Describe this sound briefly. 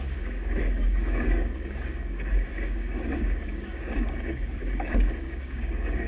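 Motorboat under way: a steady low engine rumble under the churning rush of its wake, with wind buffeting the microphone in irregular gusts.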